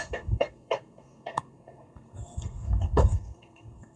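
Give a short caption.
Handling noise from unpacking an aluminium carry case of scanner gear: a series of separate sharp clicks and taps.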